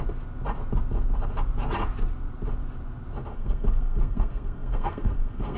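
Marker pen writing on paper: short, irregular scratching strokes as letters are written.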